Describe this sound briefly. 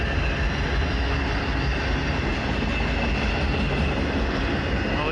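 Loaded autorack freight cars rolling past at track speed: a steady heavy rumble of steel wheels on rail, with faint high wheel squeal running over it.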